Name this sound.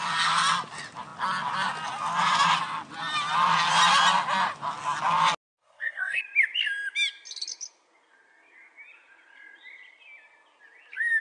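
birds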